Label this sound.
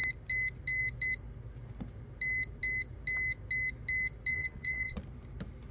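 multimeter beeper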